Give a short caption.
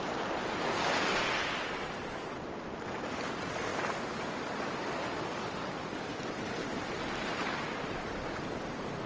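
Small waves washing up on a rocky shoreline.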